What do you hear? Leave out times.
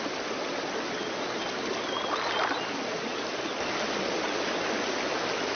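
Mountain stream rushing steadily.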